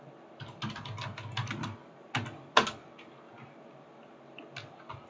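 Typing on a computer keyboard: a quick run of keystrokes, two sharper key presses a moment later, then a few single keys near the end.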